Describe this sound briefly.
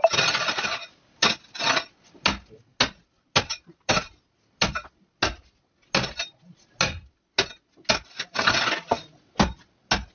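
Hoe chopping into packed earth.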